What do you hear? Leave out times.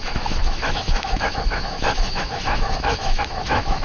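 A dog panting in quick, even breaths.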